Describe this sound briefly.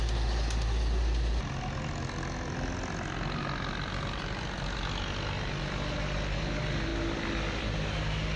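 Roadside traffic noise with a steady low engine hum.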